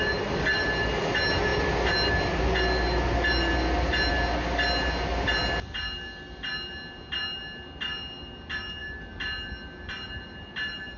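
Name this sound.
train horn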